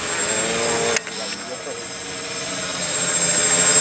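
Remote-controlled multirotor's propellers humming steadily, growing gradually louder. A single sharp click comes about a second in.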